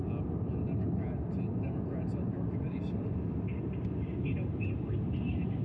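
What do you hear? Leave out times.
Road and tyre noise inside a car on a wet freeway, a steady rumble with hiss.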